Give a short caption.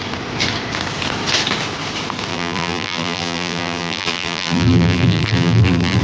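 Hand tools chopping at grass and brush, giving sharp, irregular strikes from several people working at once.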